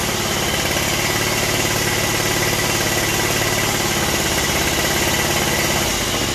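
Kawasaki FH500V V-twin engine on a riding mower running steadily after a new ignition coil and wiring harness were fitted. About five and a half seconds in it is shut off and runs down.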